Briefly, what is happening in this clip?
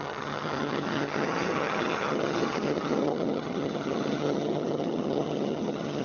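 Paramotor, the backpack propeller engine of a powered paraglider, droning as it flies in low.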